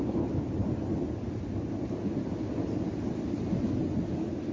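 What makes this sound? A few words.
thunder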